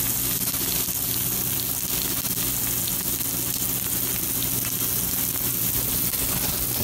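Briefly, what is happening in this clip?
Pizza rolls sizzling faintly on a hot baking sheet, with scattered tiny crackles and pops over a low steady hum.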